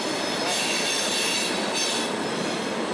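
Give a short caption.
CSX Q740 freight train of Tropicana refrigerated boxcars rolling past at steady speed.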